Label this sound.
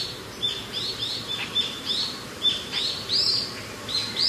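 bird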